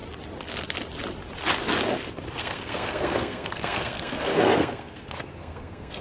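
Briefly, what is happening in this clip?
Rustling and scuffing from a rope being handled around a log and footsteps on a tarp and sawdust.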